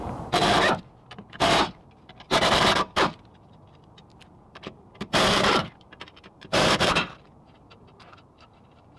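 Pneumatic air impact wrench spinning off a wheel's lug nuts in five short bursts, with a pause of about two seconds after the third.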